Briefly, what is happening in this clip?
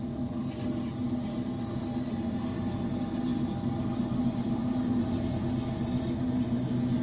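Diesel locomotives of an intermodal freight train running under power: a steady, low, multi-tone engine drone over a rumble, slowly growing louder.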